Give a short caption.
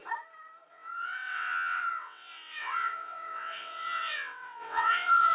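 Cats caterwauling at each other in a face-off: a string of long, wavering yowls, one after another.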